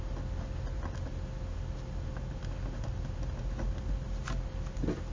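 Pen writing on paper: faint scattered scratches and ticks of the strokes over a steady low hum.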